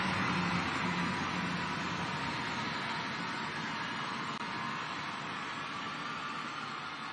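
Arena crowd noise, a steady wash of clapping and voices that fades gradually as the gymnast walks out.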